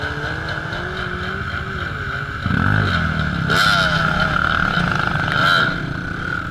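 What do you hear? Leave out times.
Off-road ATV and dirt-bike engines running.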